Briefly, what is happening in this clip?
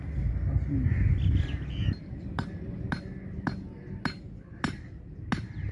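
A wooden stick being knocked into hard dirt with the blade of a large knife.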